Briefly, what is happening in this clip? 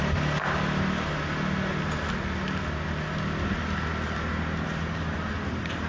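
A motor vehicle passing.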